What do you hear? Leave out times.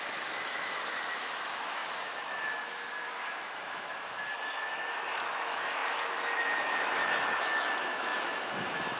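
Four-engined Airbus A340 airliner's jet engines on final approach, a steady rushing noise with a high whine and a lower hum that slowly falls in pitch.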